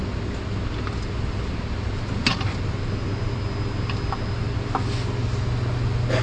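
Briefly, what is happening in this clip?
Steady low cabin hum, with scattered sharp clicks and knocks.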